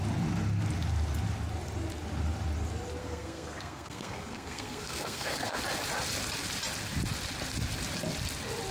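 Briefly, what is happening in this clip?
Chopped onions and tomatoes sizzling in oil in a steel kadai over a wood fire, with a metal ladle scraping and clinking against the pan as they are stirred.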